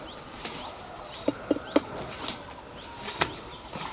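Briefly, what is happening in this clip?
Footsteps and rustling through weedy undergrowth.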